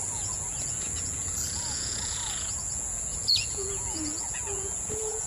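Birds chirping and calling outdoors, with one sharp, louder call about three seconds in, over a steady high-pitched hiss.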